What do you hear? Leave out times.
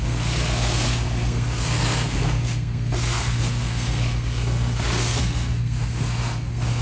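Fabric mattress cover rustling and sliding as it is pulled and bunched off a vinyl-covered mattress, in uneven surges with brief pauses, over a steady low hum.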